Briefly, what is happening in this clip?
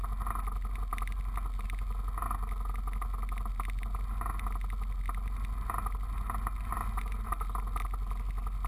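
Four-wheeler engine idling steadily close to the microphone.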